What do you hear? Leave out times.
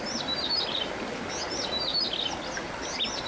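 Birds calling.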